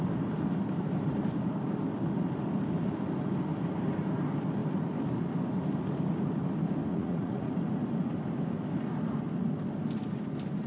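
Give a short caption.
Steady engine and tyre noise heard inside the cab of a VW T5 Transporter van on the move.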